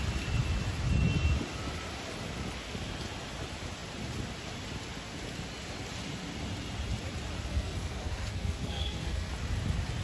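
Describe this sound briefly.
Heavy rain falling on a wet road, a steady hiss.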